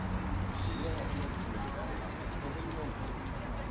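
Indistinct chatter of passers-by over a steady low city hum, with a few light clicks, like footsteps on paving, in the first couple of seconds.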